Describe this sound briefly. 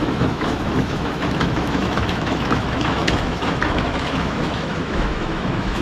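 Steady rain falling.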